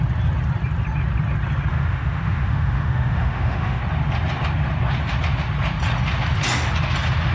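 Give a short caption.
Pakistan Railways GEU-20 (GE U20C) diesel-electric locomotive approaching with an express train: a steady low engine rumble.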